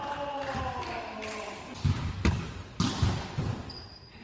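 A volleyball rally in a reverberant gym: several sharp smacks of hands and forearms on the ball, starting about two seconds in. A voice is calling out at the start, and there is a brief high squeak near the end.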